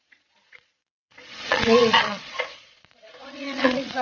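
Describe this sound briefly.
Oil sizzling with chopped aromatics in a stainless-steel pot while a spatula stirs it, in three bouts broken by silence.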